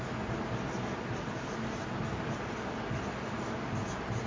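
Marker pen writing on a whiteboard: a run of short strokes as letters are written, over a steady low background hum.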